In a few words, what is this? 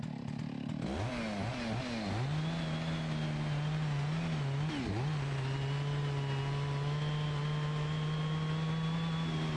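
chainsaw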